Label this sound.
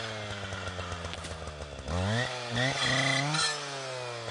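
brushcutter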